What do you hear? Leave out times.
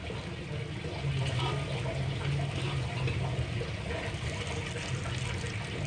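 Potatoes, anchovies and chillies stir-frying in oil in a wok: a steady sizzle.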